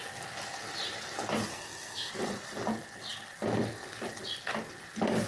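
Wooden spoon stirring pieces of wild bird meat sizzling in a stainless steel pot. Irregular scrapes and knocks against the pot begin about a second in, the loudest near the end, over a faint steady sizzle.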